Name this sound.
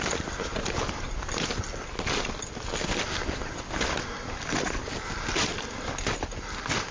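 footsteps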